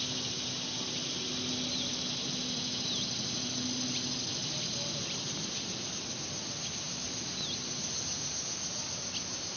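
Barn swallows giving short, high chirping calls at scattered moments as they fly overhead, over a faint steady high-pitched hum of insects in the grass.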